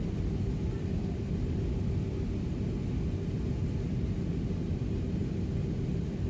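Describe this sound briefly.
Airliner's jet engines running steadily while the plane taxis, heard from inside the cabin beside the engine: a constant low rumble with a steady hum.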